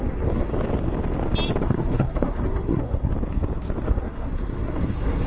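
Motorcycle engine running while riding, with wind buffeting the microphone. A brief high chirp sounds about a second in.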